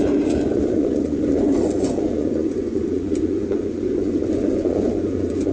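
Steady engine and tyre rumble heard from inside a car's cabin while driving on a paved road, with a few faint ticks.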